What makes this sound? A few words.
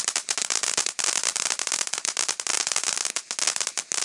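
fireworks fountain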